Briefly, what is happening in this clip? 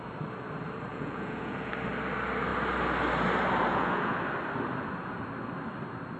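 A car passing by on the road.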